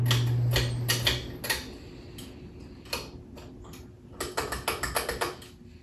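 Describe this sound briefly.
Ceiling fan pull-chain switch clicking and its bead chain rattling, a quick irregular run of sharp clicks.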